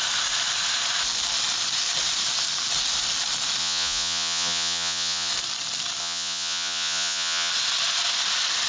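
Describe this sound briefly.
Thinly sliced pork belly sizzling as it fries in a frying pan.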